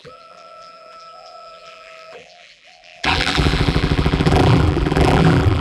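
Bajaj Pulsar RS200 motorcycle being started: a quiet, steady electric whine for about two seconds, then the single-cylinder engine catches suddenly about three seconds in and is revved up and down a few times.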